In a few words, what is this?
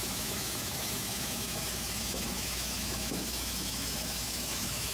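boiling sauce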